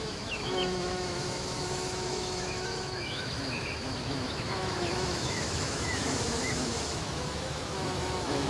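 Flies and bees buzzing in flight around flowers, several hums rising and falling as they pass, one held for about two seconds, over a steady high hiss.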